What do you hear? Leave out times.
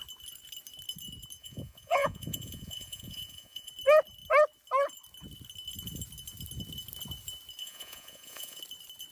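Hunting beagles giving short, rising, high yelps.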